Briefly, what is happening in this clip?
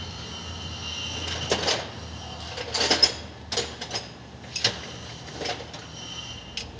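Metal tools clinking and knocking at a bus's rear wheel hub and brake drum during brake shoe work.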